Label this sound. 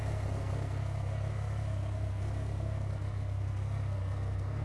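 motorcycle engine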